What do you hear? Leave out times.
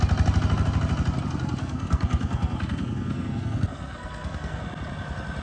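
Kubota two-wheel walking tractor's single-cylinder diesel engine running steadily under load as it drags a loaded trailer through deep mud.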